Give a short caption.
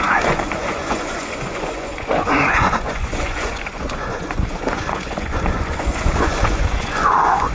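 Mountain bike running down a dirt singletrack: the tyres roll over dirt and dry leaves, the bike rattles and knocks over bumps, and a low rumble runs underneath.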